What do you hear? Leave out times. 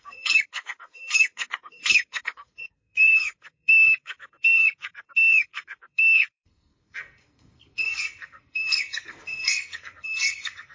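Grey francolin calling.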